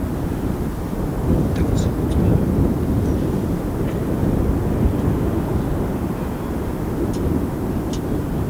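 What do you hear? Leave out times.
Wind buffeting an outdoor microphone: an uneven low rumble that swells and eases throughout, with a few faint clicks.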